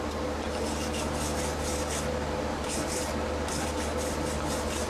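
Hand wire brush scrubbing back and forth over a fresh stick-weld bead on steel plate, cleaning off the last of the flux slag: a run of short, scratchy strokes.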